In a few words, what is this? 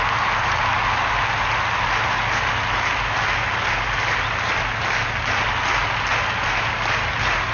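applause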